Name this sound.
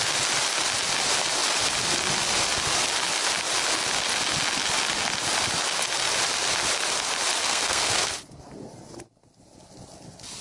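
rain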